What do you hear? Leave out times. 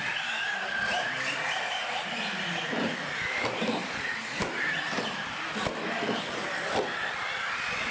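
Several radio-controlled UTV race cars running laps on a smooth concrete floor: their motors whine, rising and falling in pitch as the throttles open and close. Tyres squeal in the turns, and there are occasional knocks from the cars hitting the track edges and ramps.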